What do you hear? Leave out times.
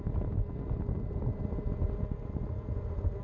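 Small electric vehicle riding along a concrete path, filmed at ground level: steady rumble of wheels on the concrete with a constant faint whine, and wind buffeting the microphone.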